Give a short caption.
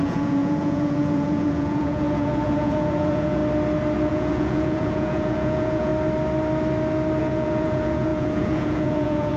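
Rear differential of a BMC Belde 285CB city bus whining loudly from inside the cabin, over the low drone of its diesel engine. The whine rises in pitch as the bus picks up speed, holds.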